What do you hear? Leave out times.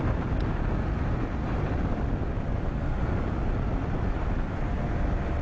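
Honda NS250R's two-stroke V-twin engine running under way at a steady pitch, mixed with wind rushing over the microphone.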